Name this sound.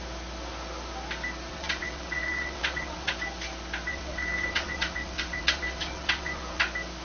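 on-screen keyboard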